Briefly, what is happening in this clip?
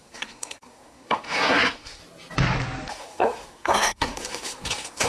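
Kitchen food-prep sounds: glass bowls and utensils clinking and knocking, with pouring, stirring and scraping as ingredients are added and mixed, in a string of short separate bursts.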